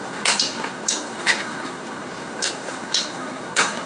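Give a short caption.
Metal fork clinking and tapping against a glass bowl while scooping fried rice: irregular sharp clicks, a few much louder than the rest, over a faint steady hiss.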